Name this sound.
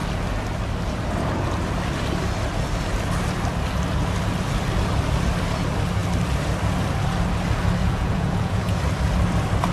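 tugboat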